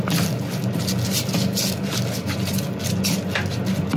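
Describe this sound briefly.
Long wooden chopsticks tossing blanched shungiku (garland chrysanthemum greens) dressed with sesame oil in a plastic bowl: soft squishing of the wet leaves with irregular light clicks of the chopsticks against the bowl, over a steady low hum.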